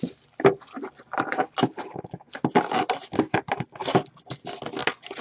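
Plastic shrink-wrap being torn and crinkled off a sealed box of hockey cards, a busy run of short crackles and rustles.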